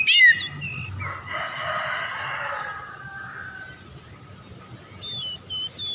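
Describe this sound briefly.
Oriental magpie-robin singing.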